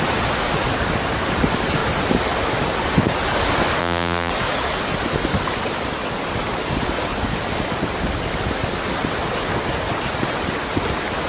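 Ocean waves washing onto the beach: a steady wash of surf, with a few short low thumps, the strongest about two and a half seconds in.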